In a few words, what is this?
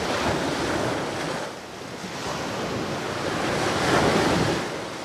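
ocean waves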